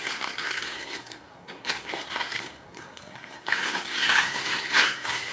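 Thin plastic bag crinkling as hands handle it, with a quieter lull about halfway through and busier crinkling in the second half.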